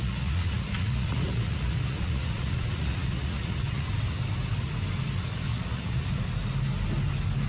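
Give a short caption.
Steady low rumble with a few faint scattered ticks.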